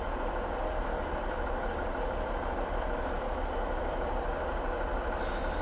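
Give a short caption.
Class 156 diesel multiple unit's diesel engine running with a steady low rumble.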